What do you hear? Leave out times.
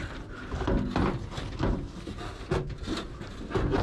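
Irregular scraping, rubbing and knocking of a sheet-metal blower housing, with its new fan motor, being handled and worked into a tight fit in a fan coil unit cabinet.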